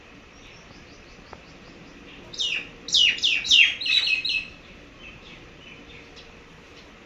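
A bird calling: a quick run of about six loud chirps about two and a half seconds in, each sweeping down in pitch, with fainter chirps before and after.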